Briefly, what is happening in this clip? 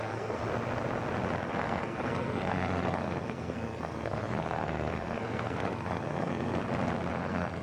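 Quadcopter's electric motors and propellers buzzing steadily in flight, heard from a camera mounted on the craft itself; the pitch drifts up and down as the motor speeds change.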